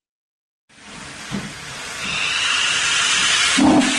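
Steam locomotive venting steam at the cylinders: a hiss that starts about a second in and grows steadily louder.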